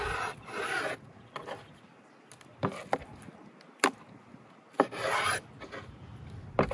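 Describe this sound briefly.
Knife cutting lamb liver on a wooden cutting board: sharp, irregular taps of the blade striking the board, with a few longer slicing scrapes. A brief low rumble comes first.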